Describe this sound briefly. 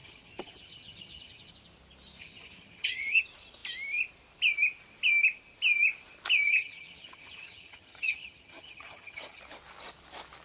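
Birds chirping and singing.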